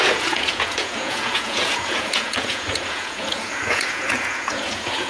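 Hands working a wet masala paste on a large aluminium plate: soft squelching with scattered small clicks and taps.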